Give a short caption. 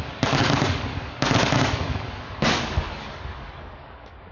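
Daytime fireworks.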